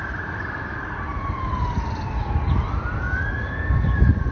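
Fire engine siren: a fast yelping warble changes about a second in to a slow wail that sweeps down, then up, then starts down again. A low rumble runs underneath.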